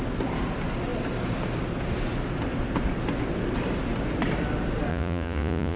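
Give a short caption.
Steady arcade background din.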